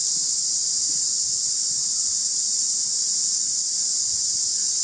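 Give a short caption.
A steady, unbroken high-pitched drone of insects.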